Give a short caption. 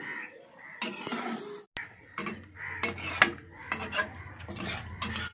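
Metal spatula scraping and clanking against a metal kadhai in repeated strokes, stirring chicken curry just after water has been added.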